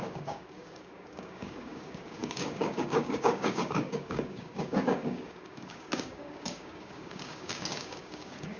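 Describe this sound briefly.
A knife cutting and slitting through the packing tape and cardboard of a taped parcel, in rough scraping, tearing bursts.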